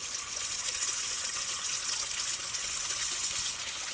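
Rainwater running steadily from a rain barrel into a plastic chicken waterer as it fills.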